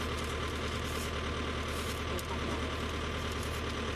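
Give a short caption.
An engine idling steadily, a constant low hum with a few steady higher tones over it.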